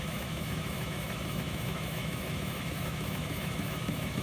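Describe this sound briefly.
1956 Clausing metal lathe being started: a few clicks from its controls.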